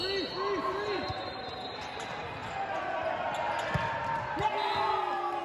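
Indoor volleyball rally on a hardwood gym court: sneakers squeaking on the floor, the ball struck with a sharp smack about three and a half seconds in, and players shouting, with the sounds echoing around the hall.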